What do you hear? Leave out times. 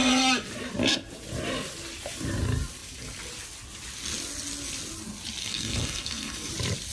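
Water spraying from a hose onto a pig, a steady hiss.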